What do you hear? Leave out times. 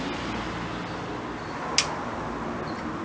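A Hi-Lift farm jack gives three sharp metallic clicks as its handle is worked.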